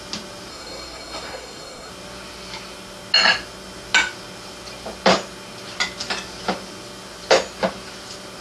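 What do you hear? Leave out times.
Scattered light clicks and knocks, like kitchen things being handled.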